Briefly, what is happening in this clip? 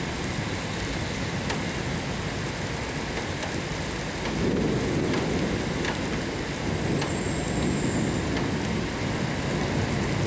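Steady rain of a thunderstorm, with thunder rumbling over it.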